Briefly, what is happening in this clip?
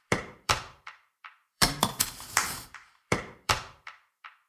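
Irregular clusters of sharp knocks and taps, each dying away quickly, with silent gaps between the clusters.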